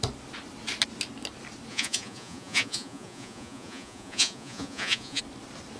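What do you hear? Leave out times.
Plastic LEGO bricks clicking and clattering in irregular short bursts as pieces are picked out of a loose pile and snapped together by hand.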